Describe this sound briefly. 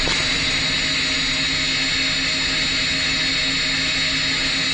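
10-inch FPV quadcopter's motors and propellers whirring steadily in flight, heard from on board under a layer of hiss.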